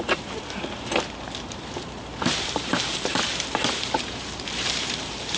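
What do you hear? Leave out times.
Hatchet strokes trimming side twigs off a thin branch: about ten sharp knocks at uneven spacing, with twigs and brush rustling between them.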